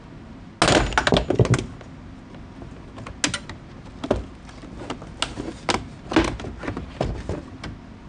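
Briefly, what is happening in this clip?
Plastic interior trim being unclipped and pulled out of a Mazda MX-5 cabin: scattered clicks, knocks and thunks, a few of them sharp and loud.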